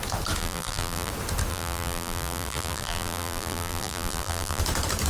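Computer keyboard typing: a few short runs of key clicks with pauses between.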